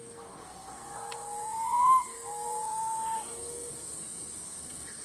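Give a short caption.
Tropical rainforest ambience: a steady high-pitched insect drone.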